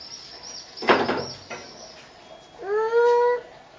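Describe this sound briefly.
High, wavering chirping runs in the background.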